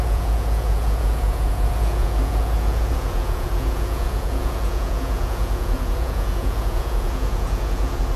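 A river bus's engine running under way, a loud steady low rumble with a slight regular throb, mixed with wind and the rush of its wake water.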